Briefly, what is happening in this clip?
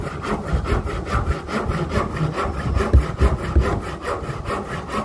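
Hand saw cutting through a wooden board in rapid, even back-and-forth strokes, trimming off a protruding piece so it fits.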